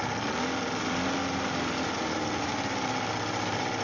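1980s Suzuki DT-25 two-stroke outboard motor running at a steady speed, a rapid even engine clatter; the owner finds it not running as smoothly as it should.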